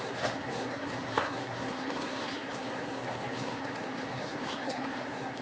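Puppies' paws pattering and rustling on newspaper spread over the floor, with a few small clicks in the first second and a half over a steady hiss.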